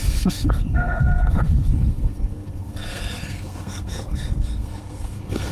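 A young dog growling playfully as a hand plays with it, with a short whine about a second in; the sounds die down in the second half.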